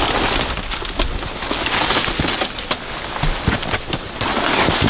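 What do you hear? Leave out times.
Boots scuffing and scraping on bare granite and brush rustling against backpacks as hikers scramble up a steep rocky slope, with many irregular small knocks and clicks.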